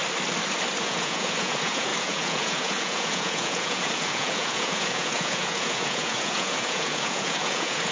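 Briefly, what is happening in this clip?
Small snowmelt stream rushing steadily over a short drop, the water churning and splashing into white water.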